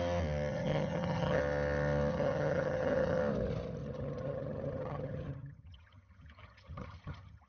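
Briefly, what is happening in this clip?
Twin small two-stroke engines driving a homemade jet pump, running steadily at high revs.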